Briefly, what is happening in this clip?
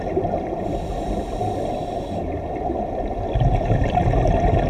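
Scuba regulator breathing heard underwater: a hissing inhale.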